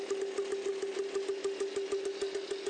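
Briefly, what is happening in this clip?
Air-cooled single-cylinder engine of a two-wheel walking tractor running steadily at a fast idle.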